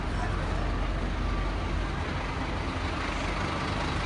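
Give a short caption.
Fire engine's diesel engine running as the truck drives slowly past.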